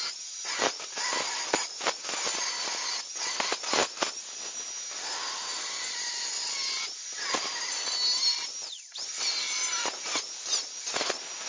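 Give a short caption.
Electric angle grinder with a thin cut-off wheel cutting through a rusty steel seat pan, a high wavering whine and rasp as the wheel bites the metal. It breaks off and starts again several times.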